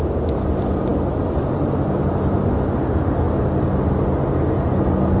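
Distant BNSF diesel-electric locomotives hauling a long freight train, heard as a steady low engine drone.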